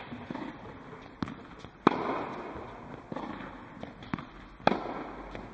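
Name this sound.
tennis racket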